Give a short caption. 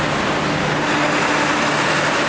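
Diesel train engine idling steadily, a constant droning hum.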